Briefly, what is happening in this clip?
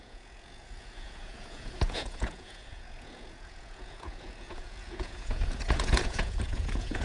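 Downhill mountain bike rolling over a rough, rocky trail: a low rumble of tyres and wind buffeting the helmet camera's microphone, with a few sharp knocks as the bike hits rocks.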